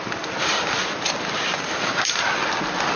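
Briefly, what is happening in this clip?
Small kindling fire catching and crackling.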